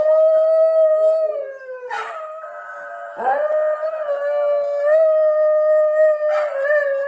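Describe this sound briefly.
Australian Shepherd howling: a string of long, drawn-out howls with short breaks between them. The first is held on one pitch, and later ones slide lower as they start and end.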